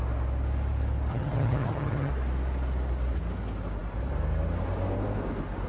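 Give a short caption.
Steady low engine drone and tyre noise from a Jeep driving on a snowy trail.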